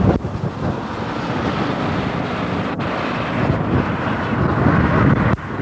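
Wind buffeting an outdoor camcorder microphone with a low rumble, over the noise of a vehicle passing on the road.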